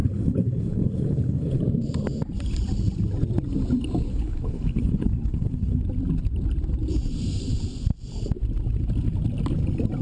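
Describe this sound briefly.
Audio recorded underwater: a constant muffled low rumble.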